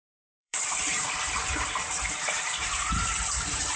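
Water running steadily through a homemade 150-litre plastic-drum external pond filter, a continuous rushing splash that starts abruptly under a second in.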